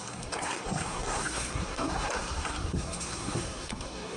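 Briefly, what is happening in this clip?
Irregular soft knocks and thumps from gear being handled while fishing.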